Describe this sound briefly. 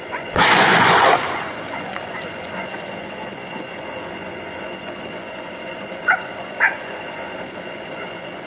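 Hunting hounds (podencos) giving tongue in the tamarisk thicket.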